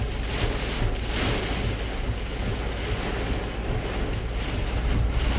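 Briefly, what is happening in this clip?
Heavy rain drumming on a moving car's roof and windscreen, over the steady low rumble of the car driving, heard from inside the cabin.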